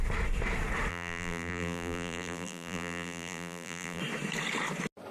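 Shallow sea water splashing and lapping around a wading angler as he handles a mesh fish basket, with scattered small clicks. It cuts off abruptly shortly before the end to a quiet, even room tone.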